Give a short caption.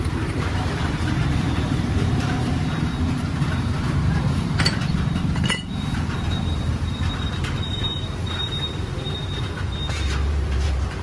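Steady low rumble of vehicle traffic, with a few sharp metallic clicks as a long hex key tightens the rear axle bolts of an Ola S1 Pro electric scooter.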